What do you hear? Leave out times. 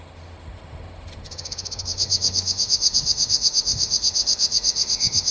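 River warbler singing.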